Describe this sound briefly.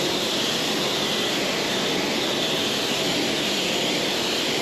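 High-pressure jet-wash lance spraying water onto a dirt bike: a steady, even hiss of the water jet.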